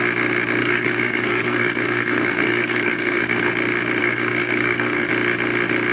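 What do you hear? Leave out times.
The compressor of a 120-volt window air conditioner running on 240 volts, double its rated voltage, makes a loud, steady buzzing hum.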